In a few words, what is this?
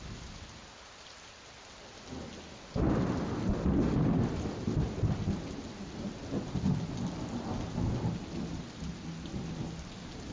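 thunderstorm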